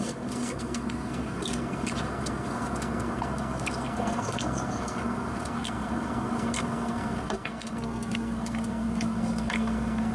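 Beer poured from a can into a cup, a fizzy rush that ends about six and a half seconds in, over a steady low hum. A few sharp clinks and clicks come as the can and bottles are handled.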